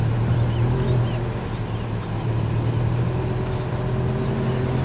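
A vehicle engine idling with a steady low hum, with a few faint high chirps over it.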